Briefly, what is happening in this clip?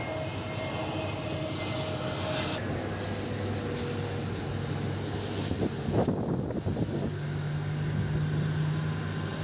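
Airbus A320 twin turbofan engines landing.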